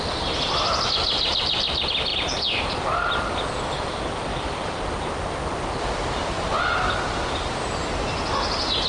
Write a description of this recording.
Soundscape from the bottom of the dry stream. Wind is blowing, birds are singing and screaming, rare fly is buzzing... Some distant sounds like cars and train can be heard. Recorded with Zoom H2n, surround 2ch mode